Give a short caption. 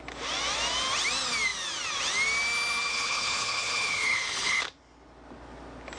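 Cordless drill boring into a handle block clamped in a bench vise. It runs in several long bursts, each spinning up with a rising whine, holding steady and winding down.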